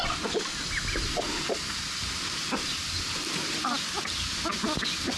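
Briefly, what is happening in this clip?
A flock of backyard hens clucking quietly as they feed on apricots, with scattered short clicks and taps.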